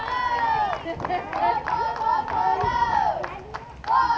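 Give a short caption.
Softball teammates chanting and cheering from the dugout, many high-pitched girls' voices overlapping.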